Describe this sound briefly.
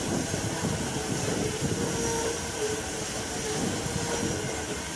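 Steam-hauled passenger coach rolling along the track, with a continuous rumble and clatter of wheels and car body.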